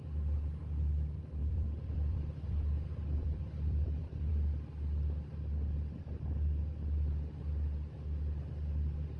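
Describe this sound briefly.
Boat engine running steadily, heard from on board the moving boat.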